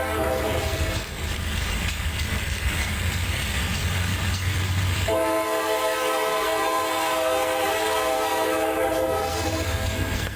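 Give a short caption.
Diesel freight locomotive's air horn sounding four long blasts, the third a little shorter, over the steady low rumble of the locomotives' diesel engines as the train approaches.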